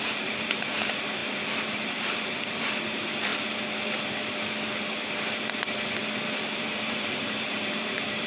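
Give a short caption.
Wood fire crackling and popping in a steel fire-pit bowl.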